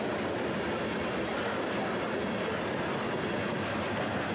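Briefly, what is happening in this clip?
Freight train cars (covered hoppers and tank cars) rolling past at close range, their steel wheels clattering steadily over the rails.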